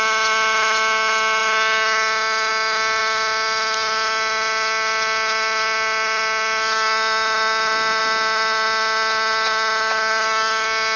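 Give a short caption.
Pressure washer running, a steady, unchanging buzzing hum with a light hiss of spray, as it cleans a truck's radiator and intercooler.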